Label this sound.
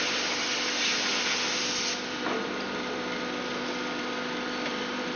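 die casting machine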